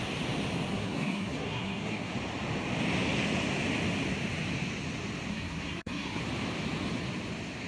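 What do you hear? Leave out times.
Recorded ocean waves crashing on the shore: a continuous wash of surf.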